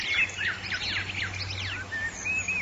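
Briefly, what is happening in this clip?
Many small birds chirping in quick, overlapping calls, over a faint steady low hum.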